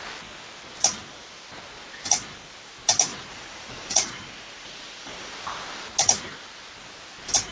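Sparse computer mouse clicks, about eight in all, with two quick pairs like double-clicks, over near silence.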